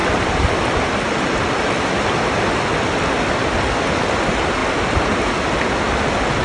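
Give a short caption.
Steady rush of a shallow, rocky river flowing below a dam spillway.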